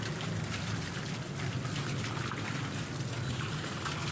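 Water running and splashing from a garden hose pipe, with a steady low hum underneath and a few faint ticks.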